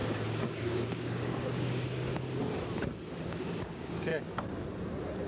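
Street traffic noise from running vehicles, with a steady low engine hum through the first half and a few sharp clicks.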